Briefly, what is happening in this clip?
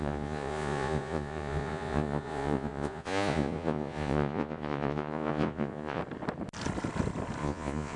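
Small outboard motor running as the boat moves along, with wind buffeting the microphone.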